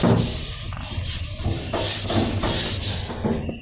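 Whiteboard eraser rubbing marker writing off the board in repeated back-and-forth strokes.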